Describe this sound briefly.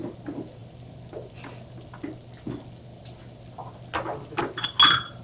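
Stainless steel pans and bowls clinking and knocking as they are handled on a gas range.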